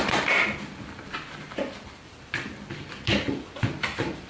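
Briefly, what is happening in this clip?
A deck of tarot cards being handled and shuffled on a cloth-covered table.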